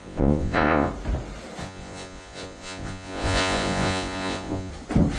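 Wooden knocks as boards are handled during the wall and door assembly: two sharp knocks close together about half a second in, the second the loudest, then about a second of scraping, and another knock near the end.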